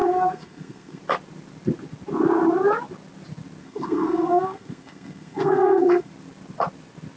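A kitten yowling four times, each call long and drawn out, about two seconds apart, with a few light taps in between. The calls are those of a kitten calling out over a toy mouse it has caught.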